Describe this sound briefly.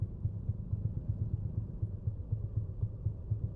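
Honda Supra X 125's single-cylinder four-stroke engine running at low speed in slow traffic, heard as a pulsing low rumble.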